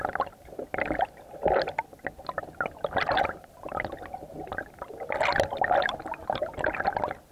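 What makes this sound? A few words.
water splashing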